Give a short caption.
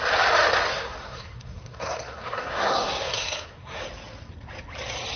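HaiBoxing 2997A brushless RC truck driving on rough asphalt.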